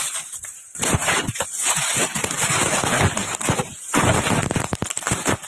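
Dense crackling and rustling right at the microphone: dry grass and a jacket brushing against the phone, with quieter gaps about a second in and about four seconds in.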